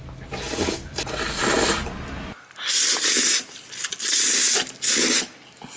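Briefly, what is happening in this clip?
Close-up eating sounds of spicy cup yakisoba noodles.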